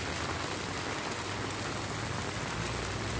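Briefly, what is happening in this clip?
Heavy rain falling steadily on wet streets and pavement, a continuous hiss of raindrops.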